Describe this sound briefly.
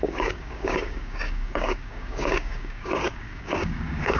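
Kitchen knives chopping green chillies and tomatoes on plastic cutting boards.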